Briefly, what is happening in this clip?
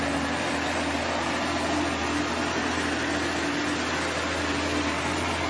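Sinotruk Howo 6x4 dump truck's diesel engine running steadily as the loaded truck drives by, a constant drone.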